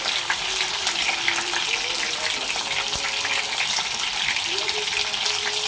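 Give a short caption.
Rice cooking in tomato broth in an open pot, bubbling at a boil with a steady crackling hiss. A fork stirs through it, with a few small clinks.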